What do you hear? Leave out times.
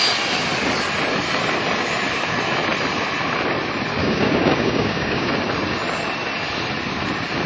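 Jet airliner's engines passing close by: a loud whine with several high tones over a rumbling roar.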